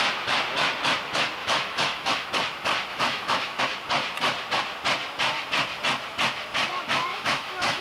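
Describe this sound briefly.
Nickel Plate Road 765, a 2-8-4 Berkshire steam locomotive, exhausting in a fast, even beat of chuffs with steam hiss as it works toward the crossing.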